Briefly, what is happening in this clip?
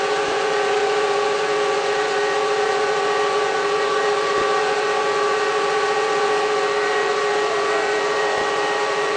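Truck-mounted hydraulic loader crane and its truck's engine running, giving a steady mechanical whine of several tones.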